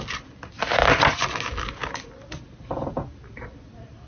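Pages of a hardcover picture book being turned by hand: a paper swish and rustle about a second in, then softer paper handling sounds.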